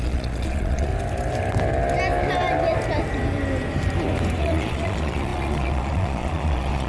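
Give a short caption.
Outdoor town ambience.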